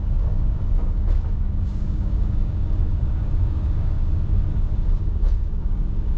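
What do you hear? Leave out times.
Inside a 2010 IC FE300 school bus under way, heard from the rear seats: the MaxxForce DT inline-six diesel droning with heavy road rumble, its note drifting slowly as the speed changes. A few light clicks and rattles come through now and then.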